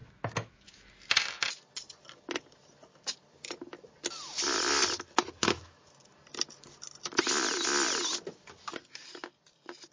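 Small metal wheel hardware (washers, nuts, spacers, screws) clicking and clinking as it is handled against a plywood plate. There are two runs of a cordless drill-driver, each about a second long, roughly halfway through and again a few seconds later.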